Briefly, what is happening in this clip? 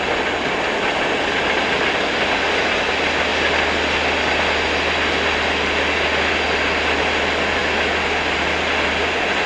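A loud, steady rushing and rumbling noise that does not change.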